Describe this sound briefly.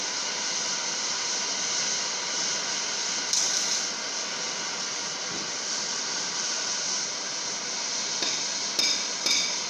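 Three-torch oxy-fuel flame cutting head of a CNC gantry cutter hissing steadily as it bevel-cuts thick steel plate.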